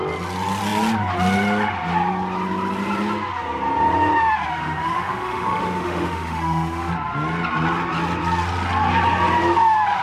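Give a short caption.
Cars spinning donuts: tires squeal without a break while the engines rev up and drop back again and again.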